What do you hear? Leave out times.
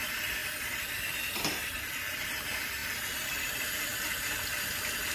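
Kitchen faucet running steadily.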